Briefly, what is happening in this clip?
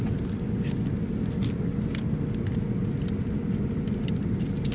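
Steady low rumble of a Boeing 787-9 airliner cabin, with a faint steady hum on top.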